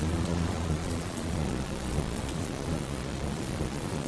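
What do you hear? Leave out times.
Steady rain with three rolls of thunder rumbling through it.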